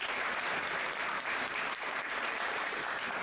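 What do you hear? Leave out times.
Audience and panelists applauding.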